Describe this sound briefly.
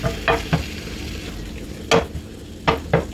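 Raw chicken pieces going into a frying pan of sautéing onions with a faint sizzle.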